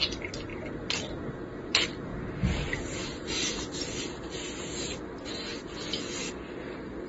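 A few faint clicks from handling a small item, then several airy sniffs between about three and a half and six and a half seconds in, the last the longest, as a person smells a beauty product held to the nose.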